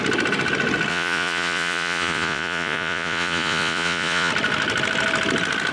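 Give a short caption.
Single-cylinder diesel engines of Kubota two-wheel walking tractors running steadily under load as they pull trailers loaded with rice sacks through mud.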